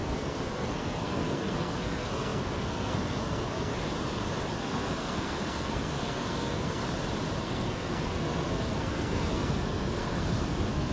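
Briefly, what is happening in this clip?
Rough sea surf washing in a steady, dense rush, with wind buffeting the microphone.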